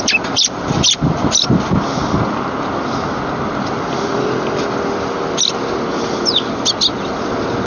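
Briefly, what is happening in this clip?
Eurasian tree sparrows chirping.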